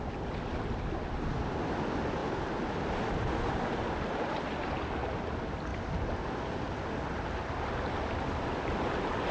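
Steady outdoor wind and water noise: wind buffeting the microphone over water washing at the shore.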